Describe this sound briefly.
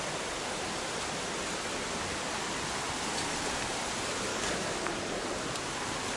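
Rocky mountain stream rushing over and between boulders below a waterfall: a steady hiss of running water that grows gradually louder.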